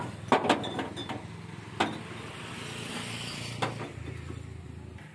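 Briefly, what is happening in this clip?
Glass liquor bottles clinking and knocking as they are handled, amid voices.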